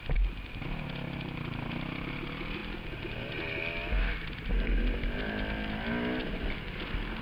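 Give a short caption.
Off-road motorcycle engine riding along, its pitch rising and falling over and over with the throttle.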